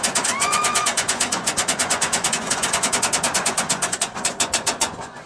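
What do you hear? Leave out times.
Roller coaster lift-hill chain and anti-rollback ratchet of Goliath's steel hyper coaster clacking rapidly and evenly as the train is hauled up the lift hill.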